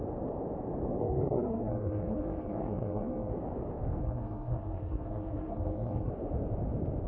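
Loud, steady rumble of wind buffeting the microphone over surf washing across a shallow reef, cutting off suddenly at the end.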